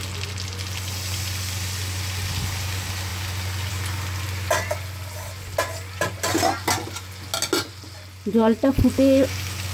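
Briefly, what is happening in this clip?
Oil sizzling steadily in a metal wok, where turmeric, green chillies and nigella seeds are frying and water is being stirred in.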